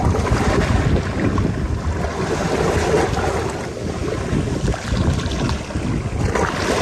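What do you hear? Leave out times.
Ocean surf breaking on a sandy beach.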